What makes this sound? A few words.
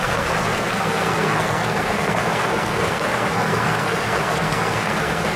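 stream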